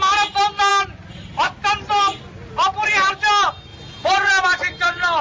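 A man shouting loudly through a handheld megaphone in short, clipped phrases with brief pauses between them.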